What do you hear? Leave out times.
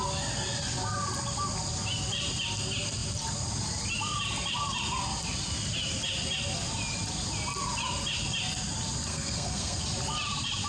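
Outdoor ambience of birds calling over and over: quick runs of high chirps and lower sliding notes, over a steady low rumble.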